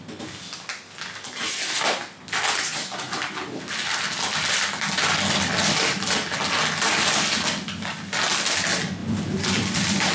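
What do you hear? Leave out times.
Thin clear plastic packaging bag crinkling and rustling in uneven bursts as hands tear it open and pull out a folded cotton-blend pillow protector.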